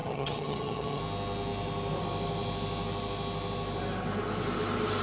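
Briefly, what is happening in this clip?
Drum coffee roaster humming steadily with several fixed tones.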